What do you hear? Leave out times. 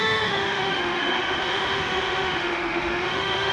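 Hurricane wind whistling through the gaps around a closed door.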